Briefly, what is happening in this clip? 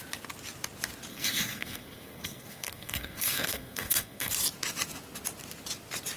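Paper pieces being handled on a cork desk: quiet, irregular rustles, slides and light taps as cut paper circles are picked up, moved and tucked into paper pockets.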